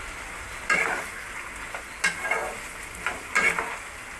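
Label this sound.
stirring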